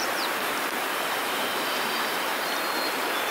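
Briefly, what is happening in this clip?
Steady outdoor background hiss with faint bird chirps a few times.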